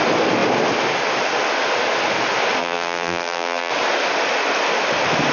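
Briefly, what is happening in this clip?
Heavy rain pouring steadily onto corrugated roofs during a thunderstorm.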